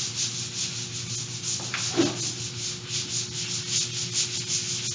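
Whiteboard eraser wiping marker off a whiteboard in quick back-and-forth scrubbing strokes, about five a second.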